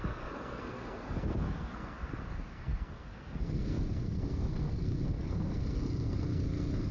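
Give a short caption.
Motorcycle engine running steadily at road speed, with loud wind noise on the helmet camera's microphone in strong crosswinds.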